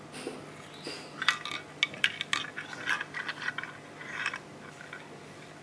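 Handling noise from wires and a small mouse circuit board being fiddled with by hand: a run of small clicks, taps and rustles, busiest in the middle.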